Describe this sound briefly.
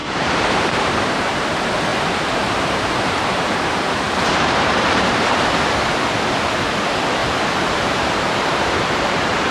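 The Baspa River rushing over rocks in a steady, unbroken roar of water.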